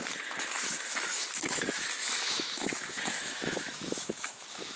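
Soft, irregular footsteps of Haflinger horses and people walking over grass and a gravel drive, with light rustling.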